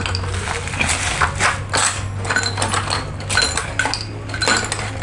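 Irregular light metallic clicks and taps as the metal tubes of an Estrella Parco foot pump are handled against a concrete floor, over a steady low hum.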